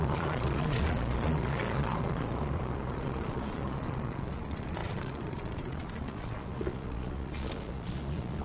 Bicycle Riding Circles, Gravel Stops
Riding a bicycle on a street, Colonia del Valle, México City
Joaco CSP
tierra, stoping, Riding, gravel, Bicycle, bicicleta, Circles, rattle, freno